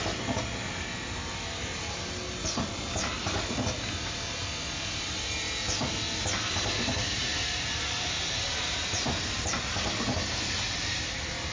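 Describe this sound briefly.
A peanut packing machine running.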